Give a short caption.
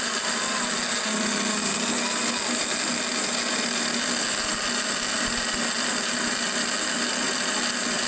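Electric countertop blender running at a steady speed, grinding an orange spice paste, with a constant-pitch motor whine.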